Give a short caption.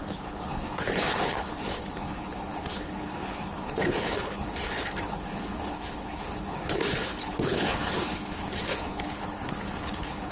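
A metal ladle clinks and scrapes against a cast-iron kazan in several short clusters as rice is spread over the simmering pilaf base, with a low sizzle underneath.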